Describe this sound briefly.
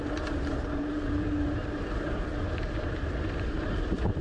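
Steady wind buffeting the microphone of a camera on a moving mountain bike, with the rumble of its tyres on asphalt.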